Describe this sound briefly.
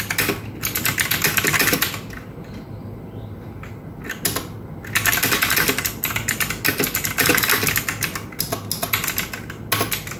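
Fast typing on a computer keyboard.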